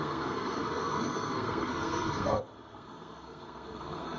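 Handheld gas-canister torch burning with a steady hiss as its flame heats a copper refrigerator pipe joint for brazing. About two and a half seconds in the sound drops suddenly, then slowly builds back up.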